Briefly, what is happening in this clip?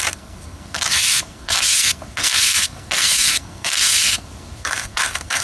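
A paint-loaded pine-needle brush swishing and dabbing against paper.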